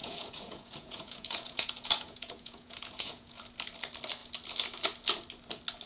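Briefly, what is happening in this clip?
Thin clear plastic blister packaging crinkling and crackling in dense, irregular clicks as hands flex the tray and pop plastic toy figures out of it, with a few brief lulls.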